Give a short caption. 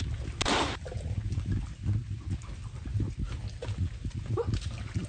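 A man climbing through mangrove roots and branches.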